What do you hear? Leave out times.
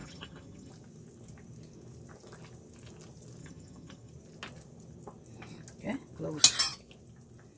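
Metal ladle and ceramic bowl clinking against a stainless steel pot of soup as sliced bitter melon is tipped in and stirred.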